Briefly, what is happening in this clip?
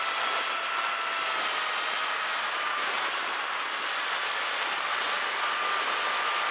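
Brushless electric motor and pusher propeller of a Bixler 1.1 foam RC plane, heard from its onboard action camera: a steady whine over loud wind rush.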